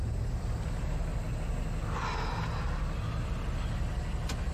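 Cummins ISX diesel of a Kenworth W900L running with a steady low rumble inside the cab as the truck pulls away. A brief hiss comes about two seconds in and a sharp click near the end.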